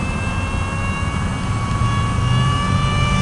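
Motor and propeller of a distant RC model plane in flight: a high whine with a slowly wavering pitch that sags near the end, over a steady low rumble.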